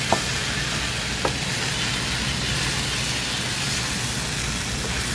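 Curry chicken and basmati rice sizzling in oil in a skillet while a spatula stirs it, the rice being fried with the spices before the water goes in. There are a couple of short clicks, about half a second and a second in.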